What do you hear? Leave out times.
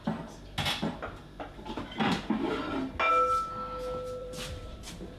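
Metal pots and pans clattering as they are shifted about in a low kitchen cupboard.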